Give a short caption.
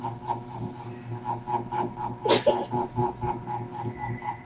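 Eating sounds.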